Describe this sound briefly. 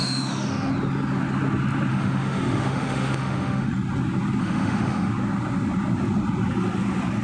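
Truck engine running steadily at cruising speed with road noise, heard from inside the cab.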